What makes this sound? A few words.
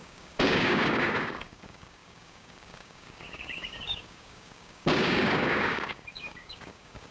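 rifle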